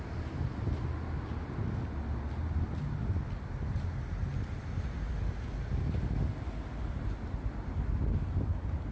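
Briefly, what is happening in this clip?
Steady low rumble of outdoor street ambience, with wind buffeting the microphone.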